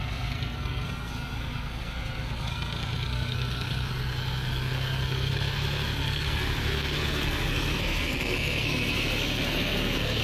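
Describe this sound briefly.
Diesel tractor engines running under load as they pull trolleys heaped with soil.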